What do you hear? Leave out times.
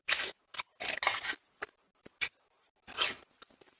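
Close-up chewing of finely crushed, snow-textured ice.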